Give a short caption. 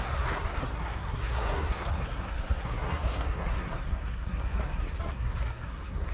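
Steady outdoor sea ambience: a constant low rumble and hum under a hiss of water and wind.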